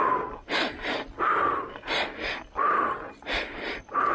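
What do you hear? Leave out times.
A cyclist's heavy, labored breathing from the effort of pedaling uphill.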